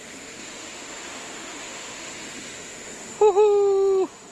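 Steady rush of a fast-flowing, swollen river. About three and a half seconds in, a man's loud held 'hooo' call lasting about a second, dipping in pitch at its start and then holding one note.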